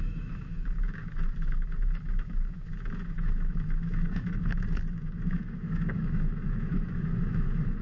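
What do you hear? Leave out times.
Loud steady rumble of a velomobile riding fast on asphalt, picked up by a camera mounted on the vehicle: road and wind noise.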